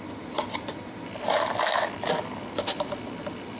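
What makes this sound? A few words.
food packaging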